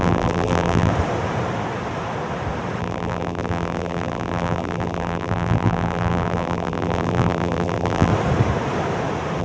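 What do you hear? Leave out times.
Sea surf breaking and churning among coastal rocks.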